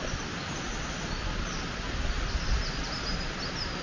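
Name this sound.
outdoor ambience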